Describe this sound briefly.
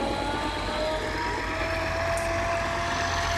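Engines of a slowly passing fire engine and tractor rumbling, with a long, slowly wavering siren tone sounding over them.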